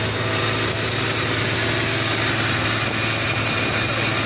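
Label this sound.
tractor engine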